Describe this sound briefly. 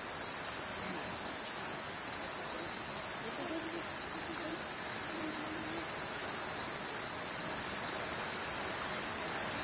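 A dense chorus of summer insects: a steady, high-pitched drone that does not let up.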